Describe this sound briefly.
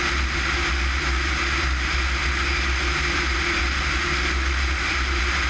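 Small propeller airplane in flight: a steady, loud drone of engine and propeller with rushing air, unchanging throughout.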